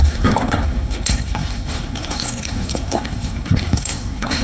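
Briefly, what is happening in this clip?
Dog chewing and gnawing a raw meaty bone: irregular crunches and clicks of teeth on bone, coming and going with short pauses.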